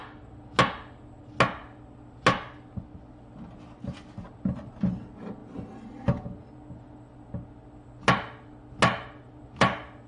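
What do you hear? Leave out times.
A kitchen knife slicing cremini mushrooms on a wooden cutting board.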